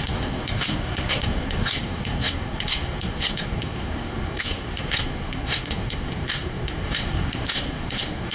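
Ferro rod (a metal fire-starter rod) scraped hard with a striker, over and over at about two or three sharp strokes a second, throwing sparks onto tinder that will not catch; the strokes stop about eight seconds in.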